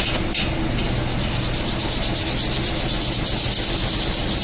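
Ground sugar being sifted in a stainless-steel mesh sieve that is shaken back and forth: a fast, even scratching of about ten strokes a second. Two light taps come just before the scratching starts.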